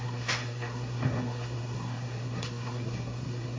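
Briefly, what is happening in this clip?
Classroom room tone: a steady low hum with a few scattered light clicks and knocks from the room.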